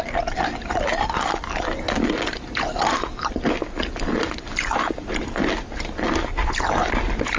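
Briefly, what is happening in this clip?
Close-miked chewing of a mouthful of small hard candy beads, a dense run of crisp clicks and crackles as they break between the teeth.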